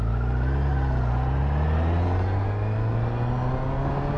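A 2021 Honda CBR1000RR's inline-four engine pulling under acceleration, its pitch rising steadily through one gear from about a second in.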